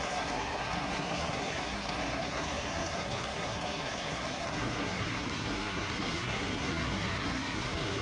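2014 Hyundai Santa Fe's GDI engine idling steadily after a repair of its damaged bearings.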